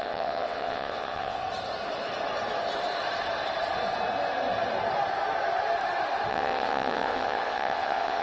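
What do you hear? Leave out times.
Noise of a packed gym crowd at a basketball game, with voices shouting over it and a basketball bouncing on the court.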